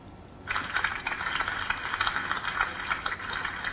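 Audience applause, a dense crackle of many hand claps that starts suddenly under a second in and keeps going, sounding thin as it comes over a videoconference link.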